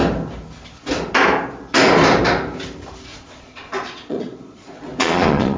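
Sheet-metal cabinet of a clothes dryer being closed up: about seven bangs and clunks, each with a short ring, as the top panel is pushed down into place and the door is worked. The loudest come at the start, about two seconds in, and just after five seconds.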